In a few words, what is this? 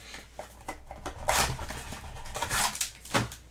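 card pack wrapper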